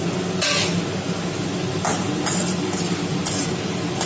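A perforated steel spoon scrapes and clicks against a stainless steel pan as it ladles simmering curry gravy over boiled eggs. There are about six short strokes, the loudest about half a second in and the rest coming roughly every half second later on, over a steady low hum.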